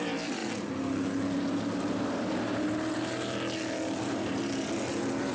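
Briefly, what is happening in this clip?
Modified race cars' V8 engines running in a pack around the track, the pitch rising and falling as the cars speed up and slow.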